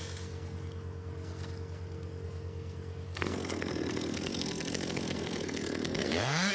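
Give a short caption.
Stihl MS 200T two-stroke top-handle chainsaw revved in seven short throttle bursts, each rising to full speed and falling back, in two groups. Underneath is a steady engine drone at an even pitch.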